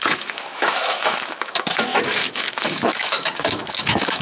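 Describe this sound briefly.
Irregular metal clanks, clinks and scrapes of a snow plow's steel mounting pin and bracket being worked by hand and with a steel pry bar, with a few short squeaks.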